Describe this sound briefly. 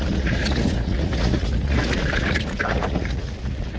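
Wind buffeting the camera microphone as a mountain bike rolls down rock slabs and dirt, with tyre rumble and frequent rattling knocks from the bike over the rough ground.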